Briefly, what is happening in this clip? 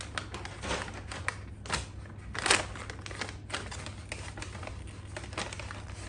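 Brown paper bag rustling and crinkling as food items are taken out and set down on a glass tabletop.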